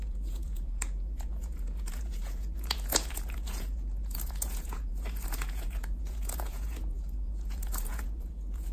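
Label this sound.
slime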